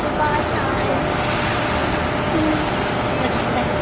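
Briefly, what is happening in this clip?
Steady rush of turbulent river water released through the dam's open floodgates, with wind buffeting the microphone and a thin steady hum running underneath.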